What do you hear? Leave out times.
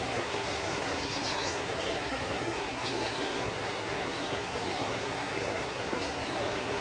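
Steady rush of fast-flowing river water.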